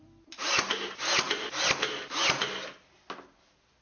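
Rasping strokes of a hand tool working wooden trim, about five strokes in quick rhythm, then a single light tap.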